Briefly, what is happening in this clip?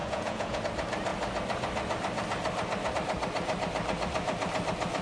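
Vintage Lanz Bulldog-style single-cylinder tractor engine running at a slow parade pace, with a steady, rapid thumping beat.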